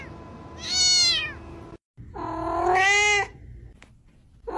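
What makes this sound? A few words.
cat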